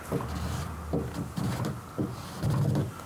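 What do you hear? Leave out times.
Felt-edged squeegee rubbing and scraping over a wet vinyl stripe on a metal tailgate trim panel, in uneven strokes with light knocks.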